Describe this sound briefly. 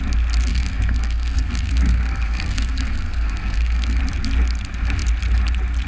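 Strong wind buffeting the boat-mounted camera's microphone as a loud, constant deep rumble, with water rushing and splashing along a 29er skiff's hull as it sails fast through chop.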